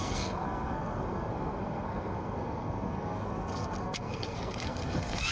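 A steady low rumble of background noise runs throughout. Near the end a snakehead strikes a topwater frog lure with a sharp, splashy clap at the surface.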